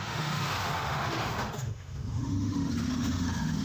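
Plastic bubble wrap rustling as a boxed tool is unwrapped, then from about two seconds in a steady low engine hum of a motor vehicle.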